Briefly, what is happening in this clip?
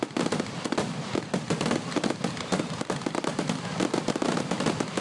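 Fireworks display.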